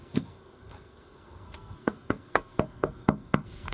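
Knocking on a front door: one knock, then a quick run of about seven evenly spaced knocks, roughly four a second, starting about two seconds in.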